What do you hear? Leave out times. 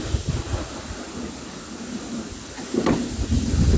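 Wind buffeting the microphone in irregular gusts, with a few sharp clicks and knocks from the car's rear seat fittings being handled.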